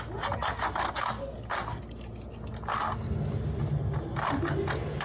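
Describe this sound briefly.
Hard plastic clicking and clattering, irregular and in quick runs, as a dog noses and paws at a plastic spinning treat puzzle, turning its lids to get at the snacks.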